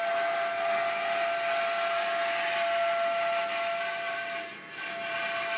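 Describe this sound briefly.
The 13.5 kW air-cooled spindle of a CNC router running at speed: a steady high whine over loud rushing air.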